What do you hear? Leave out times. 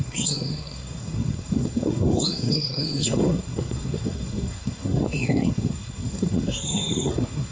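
Shepherd's whistle giving commands to a working sheepdog.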